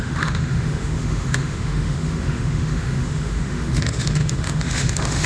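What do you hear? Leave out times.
Metal serving spoon scraping and clicking in a foam takeaway box as rice is scooped out.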